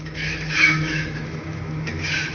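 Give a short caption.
Chila batter frying in mustard oil on a hot iron tawa, a low sizzle throughout.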